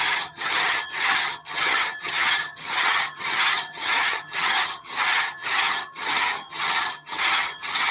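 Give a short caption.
Two-person crosscut saw cutting through a log.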